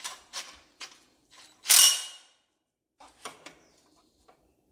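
Stainless steel turbo exhaust piping knocking and clinking against its fittings as it is handled into place, with one loud ringing metallic clang about two seconds in. Lighter clicks and taps follow near the end.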